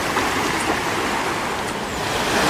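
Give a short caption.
Small waves breaking and washing up onto a sandy beach.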